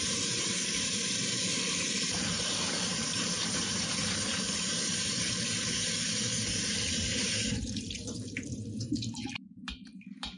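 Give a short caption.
Water splashing unevenly in a stainless steel sink.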